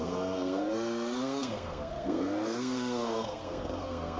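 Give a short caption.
Beta 300RR single-cylinder two-stroke enduro engine revving under way, its pitch climbing and dropping over and over as the throttle is worked and gears are changed.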